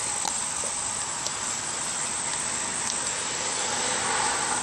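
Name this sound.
hex key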